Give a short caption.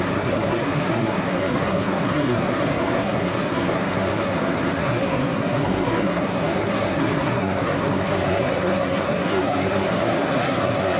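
Heavy construction machinery's diesel engine running steadily with a constant hum and a steady higher whine, its level unchanging.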